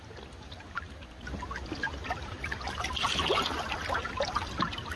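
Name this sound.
water drips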